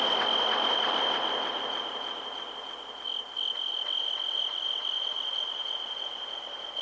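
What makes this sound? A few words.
cricket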